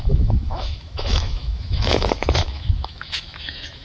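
Camera handling noise: rustling and rubbing against the microphone, with a quick cluster of sharp clicks about halfway through, as the camera is moved and set on its tripod. A low rumble from wind on the microphone runs underneath.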